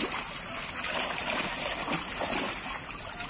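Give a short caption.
Fish thrashing and splashing in a fishing net drawn tight in a pond, a run of short irregular splashes and slaps over a steady wash of moving water.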